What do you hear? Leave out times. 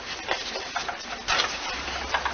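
Hands working a soft, risen dough on a floured wooden board: faint rustling and patting with a few light clicks.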